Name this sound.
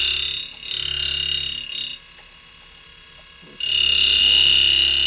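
tool grinder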